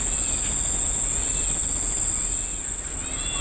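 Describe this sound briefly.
Tropical rural ambience: a steady, high-pitched insect drone.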